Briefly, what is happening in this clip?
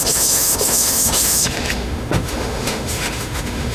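A small metal ram's face rubbed in figure eights on lubricated 600-grit sandpaper over a flat plate.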